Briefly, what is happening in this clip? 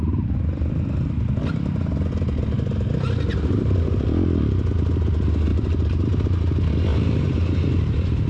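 Trail motorcycle engine running steadily while riding.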